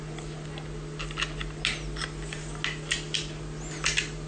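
Scattered light clicks and ticks of a small tool working the voltage adjustment screw on a live electric-scooter charger's circuit board, over a steady low hum.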